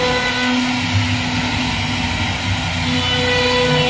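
CNC router spindle running with a steady whine while its bit carves a relief pattern into a wooden door panel, over the rougher noise of the cut.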